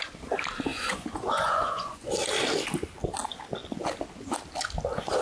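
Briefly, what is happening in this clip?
Two people slurping soup and chewing with their mouths, in several short slurps. Metal spoons and chopsticks click repeatedly against stainless steel bowls.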